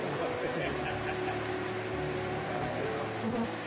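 Flies buzzing around an elephant carcass: a steady drone whose pitch shifts now and then as the flies move.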